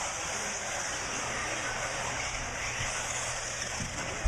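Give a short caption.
Several 1/8-scale RC buggy nitro engines running together as the cars lap the track to warm up, a steady high-pitched drone.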